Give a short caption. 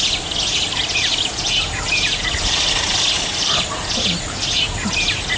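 Outdoor natural ambience.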